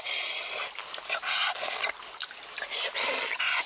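Hands tearing open a durian and pulling apart its soft, sticky flesh: an irregular run of rustles, crackles and wet, squishy clicks.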